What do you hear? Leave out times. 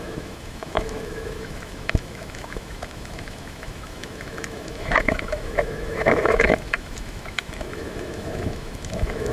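Underwater sound picked up by a submerged camera.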